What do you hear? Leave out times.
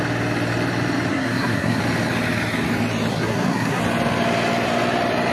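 Tractor engine idling steadily.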